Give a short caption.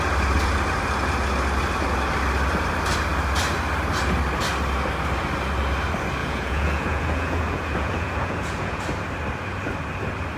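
JNR DD51 diesel-hydraulic locomotive running under power as it slowly hauls a C58 steam locomotive past, a heavy low rumble with a steady rushing hiss.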